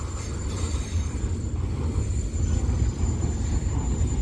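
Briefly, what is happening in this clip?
Freight train wagons rolling past on the rails.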